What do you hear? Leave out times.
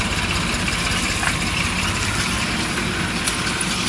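Diesel engine of a JCB backhoe loader running steadily while the backhoe arm digs soil and lifts the bucket.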